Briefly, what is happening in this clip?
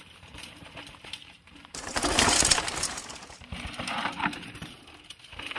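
Mountain bike riding down a rocky dirt trail: tyres crunching and skidding over loose gravel and rock, with clattering from the bike, in several surges that swell and fade.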